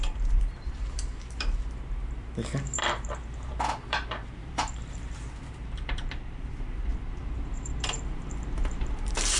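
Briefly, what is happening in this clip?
Steel and plastic PC case being handled: scattered light metallic clicks and clinks, with a few short scraping rustles.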